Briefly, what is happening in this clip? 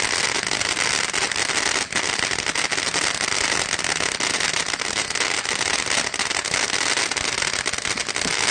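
TNT Tasmanian Cyclone ground fountain firework burning: a steady, loud hiss of spraying sparks dotted with rapid fine crackles.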